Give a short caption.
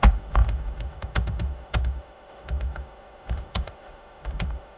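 Typing on a computer keyboard.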